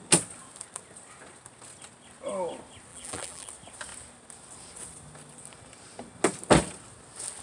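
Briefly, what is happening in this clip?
Handling noises at an SUV's open rear door as a plastic crate is lifted out.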